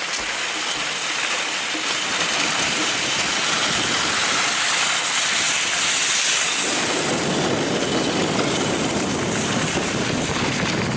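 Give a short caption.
Skis and a loaded sled's runners sliding over packed snow.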